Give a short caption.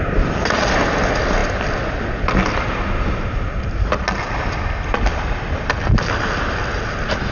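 Hockey skates carving and scraping across the ice in swelling hisses, broken by about ten sharp clacks of a hockey stick and pucks striking.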